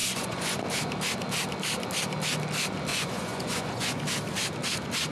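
Hand trigger spray bottle squirting water onto bare, stripped wood, a quick short hiss with each pull of the trigger, about four squirts a second.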